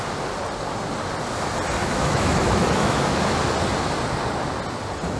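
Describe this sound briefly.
Sea waves breaking on a sandy beach.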